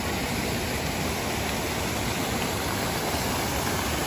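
Many jets of a large fountain spraying and splashing into its pool: a steady, even rush of falling water.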